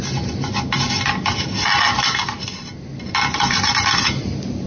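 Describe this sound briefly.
A wet bristle brush scrubbing the inside of an aluminium AR-15 magazine body: quick back-and-forth rasping strokes in several bouts, with short pauses between them.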